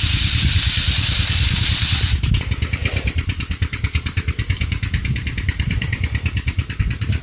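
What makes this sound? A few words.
frying food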